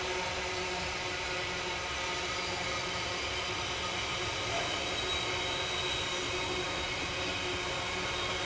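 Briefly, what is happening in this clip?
Loaded container wagons of a long freight train rolling slowly past: a steady, unbroken rumble of wheels on rail with faint whining tones over it.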